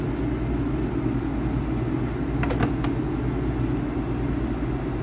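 A steady low mechanical hum, with a few sharp clicks close together about halfway through.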